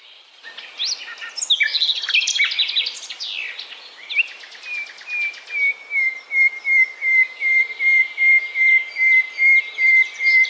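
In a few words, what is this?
nightingale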